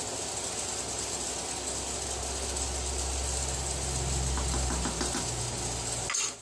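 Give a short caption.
Portable electric cooktop humming under a stainless saucepan of pickle brine as a spoon stirs it, with a quick run of small spoon taps on the pot.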